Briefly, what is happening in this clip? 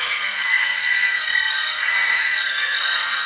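Cordless circular saw with a fine-toothed blade cutting through a multiwall polycarbonate panel: a steady, high-pitched whine whose pitch wavers slightly as the saw is pushed along the cut.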